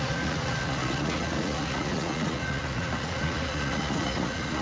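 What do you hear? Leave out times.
AMT commuter train of bilevel coaches passing over a level crossing.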